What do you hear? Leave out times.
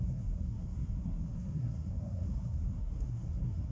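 Car driving slowly on a concrete road, heard from inside the cabin: a steady low rumble of engine and tyre noise, with a few faint clicks.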